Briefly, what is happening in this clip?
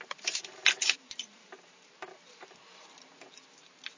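Hex key working the cap head screws that hold a steel stiffening plate to a mill column.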